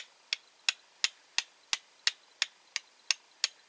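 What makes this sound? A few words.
flint and steel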